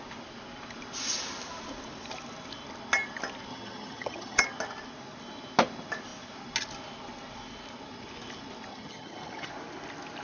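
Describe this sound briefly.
Sliced meat sizzling in oil in a large steel wok, stirred and scraped with a metal ladle that clanks now and then.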